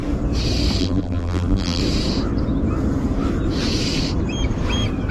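Rio OutBound Short fly line swishing through the air on false casts, a short hiss about every second, over a steady low rumble. A bird chirps several times about four and a half seconds in.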